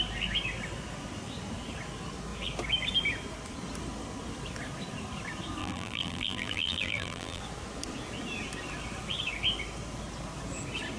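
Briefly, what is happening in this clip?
Several red-whiskered bulbuls calling back and forth in short, quick, chattering phrases.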